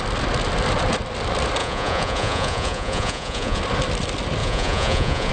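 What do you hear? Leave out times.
Wind rushing over the microphone of a camera moving fast and low along an asphalt road, over a steady rumble of wheels rolling on the rough surface.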